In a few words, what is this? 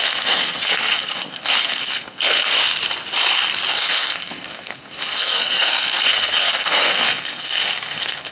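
footsteps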